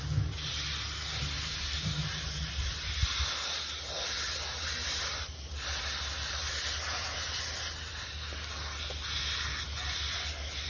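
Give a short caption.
Garden hose spray nozzle spraying water onto a dog's coat.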